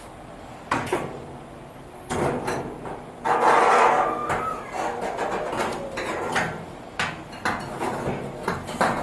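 Steel cabinet back panel being fitted into the cabinet frame: a series of sharp metallic knocks and clicks, with a longer scraping rattle about three and a half seconds in.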